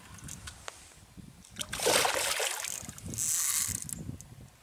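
Water splashing at the lake surface: a loud splash about two seconds in, then a second, lighter and hissier splash about a second later.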